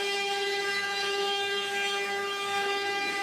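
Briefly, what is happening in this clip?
A multi-spindle CNC router, its twelve spindles running together at speed while engraving cylinders: a steady machine whine holding one pitch, with a faint hiss of cutting beneath it.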